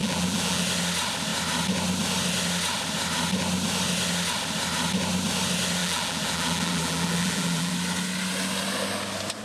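Mitsubishi Pajero's engine running steadily under load as the 4x4 ploughs through deep muddy water, with the water splashing and surging against its front. The engine note holds nearly level, dipping slightly now and then.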